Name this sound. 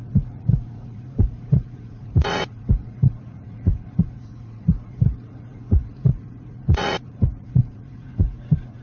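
thumping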